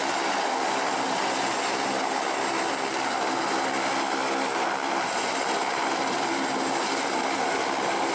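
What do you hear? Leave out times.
Turbine helicopter running on the pad with its rotor at speed: a steady high turbine whine over a rotor drone.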